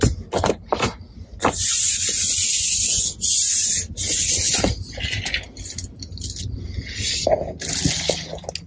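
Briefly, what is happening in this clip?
Crinkling and rustling of clear plastic protective wrapping on new truck seats, in bursts.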